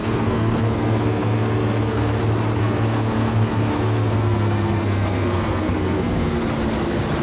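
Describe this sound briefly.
Concrete mixer truck's diesel engine running steadily, turning the drum while concrete is poured down the chute; its pitch shifts a little now and then.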